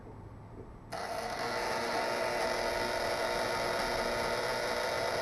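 Violet ray high-frequency electrotherapy machine switched on about half a second in: a sudden, steady electrical buzz that swells slightly and then holds.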